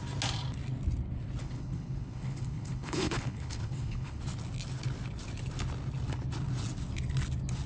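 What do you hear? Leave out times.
Close handling of foldable fabric reusable shopping bags: rustling, scraping and crinkling as they are pulled from their pouches and shaken open.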